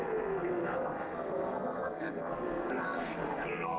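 Several people talking at once, overlapping voices and chatter with no single clear speaker.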